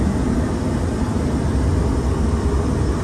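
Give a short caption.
Steady in-flight cabin noise of an Airbus A340-300 in cruise. It is an even, unbroken rush of airflow and engines, heaviest in the low bass.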